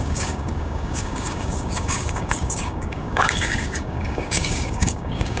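Hands handling and rubbing a plastic heart-shaped blush compact, with a single sharp click a little past halfway as its lid snaps open.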